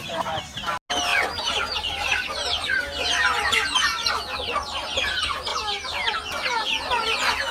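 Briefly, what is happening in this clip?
A flock of chicks peeping continuously in short, high, falling chirps, with hens clucking now and then, as they feed.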